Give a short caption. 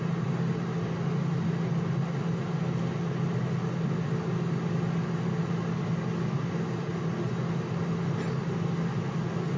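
Steady cabin noise inside a jet airliner on the ground with its engines at idle: an even low drone under a constant hiss, with no spool-up.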